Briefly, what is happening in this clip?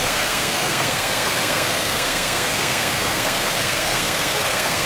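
Waterfall: the steady rush of falling water, an even hiss with no breaks.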